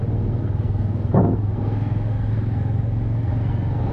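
Motorcycle engine running steadily at low speed with a low, even hum, heard from the rider's seat; a brief thump about one and a half seconds in.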